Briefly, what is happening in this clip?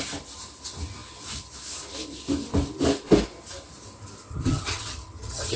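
Gloved hands rolling baguette dough on a floured stone countertop: irregular soft rubbing and rustling of the plastic gloves and dough against the stone, with a few light taps.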